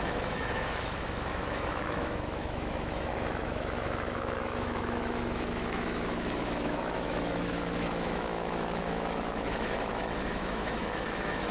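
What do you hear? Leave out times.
Helicopter sound.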